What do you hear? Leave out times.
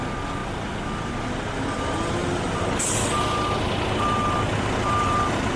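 Concrete mixer truck backing up.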